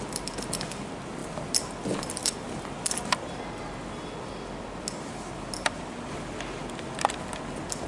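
Indoor room tone with a low steady hum, dotted with scattered light clicks and taps, a few every second near the start and sparser later on.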